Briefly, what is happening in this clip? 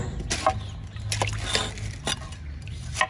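Kitchen knife cutting cauliflower into florets on a wooden chopping board: irregular sharp knocks of the blade striking the board.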